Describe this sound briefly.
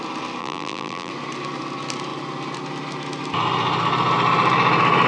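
Model diesel locomotive sound from a sound decoder: a recorded Class 68 diesel engine running under power, played through the Dapol Class 68 model's EM2 speaker. The engine sound is steady.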